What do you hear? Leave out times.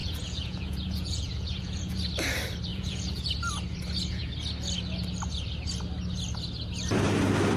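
Outdoor background of small birds chirping, with short high chirps scattered over a steady low hum.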